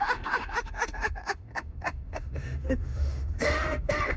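A person laughing in quick bursts, about four or five a second, with a couple of louder bursts near the end, over the low steady rumble of a car's engine and road noise inside the cabin.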